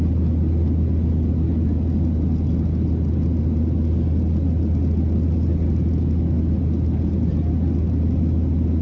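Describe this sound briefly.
Cabin noise of a Boeing 737-800 in the climb, heard from a seat beside the wing: its CFM56-7B turbofans and the rushing airflow make a steady low drone under an even rush of air, with no change throughout.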